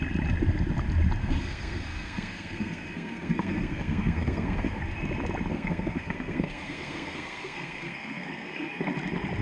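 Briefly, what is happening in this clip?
Underwater sound of a scuba descent.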